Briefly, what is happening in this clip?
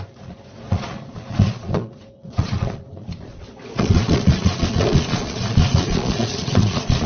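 Dishwashing at a kitchen sink: dishes and utensils clink and knock.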